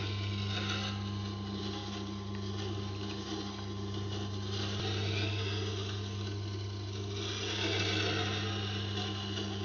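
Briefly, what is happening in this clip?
Tormek water-cooled sharpening machine running with a steady low motor hum while a spindle roughing gouge in a jig is ground on its turning grindstone.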